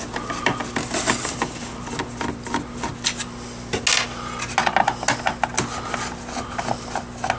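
Screwdriver work on the plastic blower housing of a ceramic space heater, backing out the small screws that hold the blower: scattered light clicks, ticks and scrapes, busiest from about three and a half to five and a half seconds in.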